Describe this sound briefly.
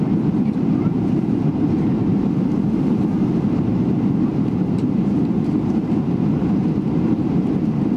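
Steady low rumble inside the cabin of a Boeing 777-300ER on the ground after landing, with faint passenger voices under it.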